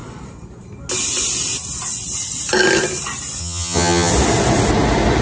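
A steady hiss starts suddenly about a second in, with one brief louder sound a little past halfway. About three and a half seconds in it gives way to a fuller, even rush of steady rain.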